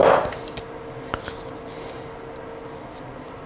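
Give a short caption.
A stainless steel mixing bowl handled on a kitchen counter.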